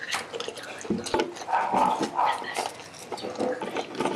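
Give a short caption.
Close-up eating sounds: wet chewing, lip smacking and finger licking of spicy fried chicken, with many short clicks, as fingers pick the meat apart.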